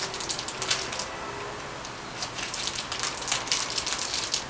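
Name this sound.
chewing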